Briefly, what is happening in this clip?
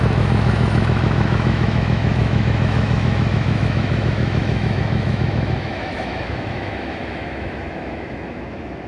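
Class 37 diesel locomotive passing with a train of coaches.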